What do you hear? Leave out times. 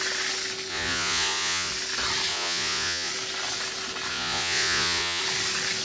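Alltec Evolution portable hot-water carpet extraction machine running steadily, its vacuum motor giving a constant whine under the hiss of spray and suction as the wand rinses and extracts water from a wool carpet.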